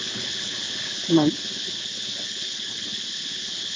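Steady high-pitched drone of insects. One short, low, falling call, about a second in, is the loudest sound.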